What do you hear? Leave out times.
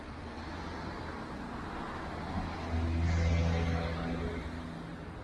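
A motor vehicle passes close by over a steady traffic rumble.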